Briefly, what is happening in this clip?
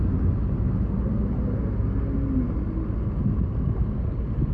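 Pickup truck towing a livestock trailer driving along a wet road: steady engine rumble and tyre noise.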